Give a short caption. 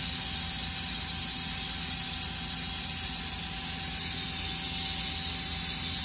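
Steady hiss and hum of a powered-up Mazak QTN-200MY CNC turning center.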